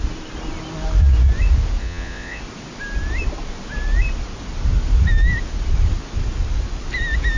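Wind buffeting the microphone in uneven gusts, with a bird calling over it: four short rising whistles a little under a second apart, then a few slurred whistled notes near the end.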